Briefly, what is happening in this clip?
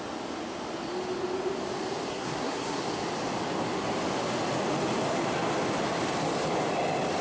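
Hanshin 8000-series electric train running along the station platform.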